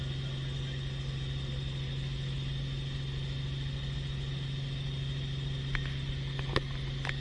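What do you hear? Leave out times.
Helicopter cabin noise in flight.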